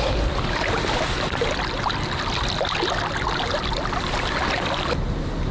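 Shallow river water running and rippling, with many small scattered splashes and drips from a landing net being worked at the surface.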